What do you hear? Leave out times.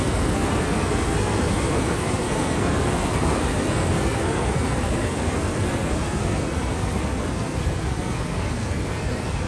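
Large waterfall pouring: a steady, even rush of water.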